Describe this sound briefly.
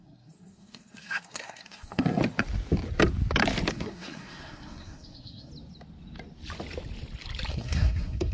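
Tackle handling aboard a fishing kayak.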